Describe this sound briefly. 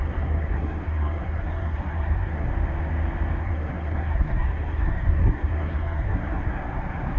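Low, steady engine rumble from a bulk cargo ship manoeuvring slowly into berth.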